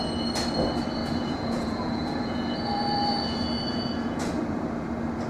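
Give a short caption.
Inside a London Underground S7 Stock train running with steady rumble and wheel clicks, the electric traction whine gliding down in pitch as it brakes for the station.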